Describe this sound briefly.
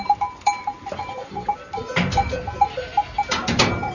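A packed herd of goats milling about, with the metal bells on them clinking irregularly at a steady pitch.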